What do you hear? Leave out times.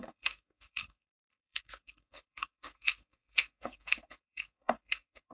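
Close-up sounds of eating rice and curry by hand: chewing with many short, wet clicks, coming in irregular runs with short pauses between them.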